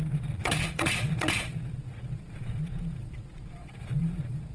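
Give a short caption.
Rifle shots.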